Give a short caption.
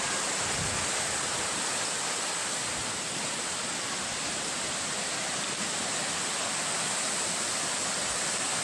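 Waterfall cascades pouring over tiered pools, a steady, even rush of water.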